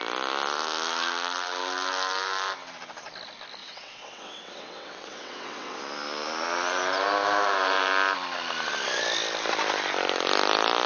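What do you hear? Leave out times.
Nitro RC motorbike's OS .20 two-stroke glow engine, screaming at high revs. Its pitch rises and falls several times as the throttle opens and closes and the bike laps past, with short dips in volume between passes.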